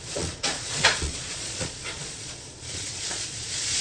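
A few faint knocks and rustles of food containers being moved about in a refrigerator, over a low steady hiss.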